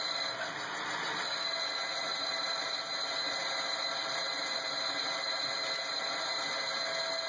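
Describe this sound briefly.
Grizzly CNC lathe running a program that takes the finish cut on a 5-inch-gauge locomotive wheel: a steady whine from the machine with the hiss of the cut and flood coolant.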